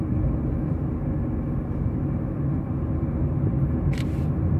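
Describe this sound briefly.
Steady low engine and road rumble heard from inside a moving car's cabin.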